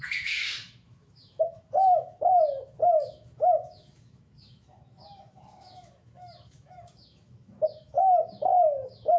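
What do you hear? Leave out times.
Spotted dove (tekukur) cooing.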